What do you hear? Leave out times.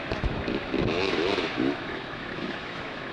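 Four-wheel-drive wagon's engine revving, its note rising and falling again and again, as it pulls forward through mud on a snatch strap to recover a stuck minibus. A few sharp knocks are also heard.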